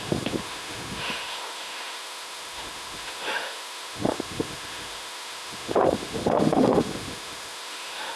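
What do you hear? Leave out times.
Juniper foliage rustling and crackling as hands grip and work through the branches. It comes in irregular bursts.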